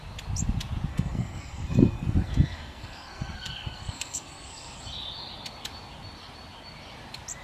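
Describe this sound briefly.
Small woodland birds calling and singing, with many short high chirps and trills throughout.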